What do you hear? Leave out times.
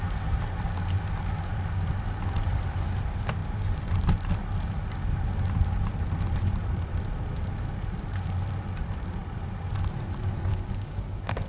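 A bicycle being ridden on city pavement: a steady rumble of wind and road vibration on the camera's microphone, with scattered clicks and rattles from the bike over bumps.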